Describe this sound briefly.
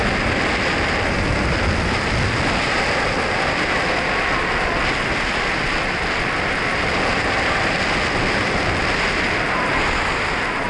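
Airflow rushing and buffeting over the microphone of a camera carried on a model aircraft in flight, a loud, even rumble and hiss.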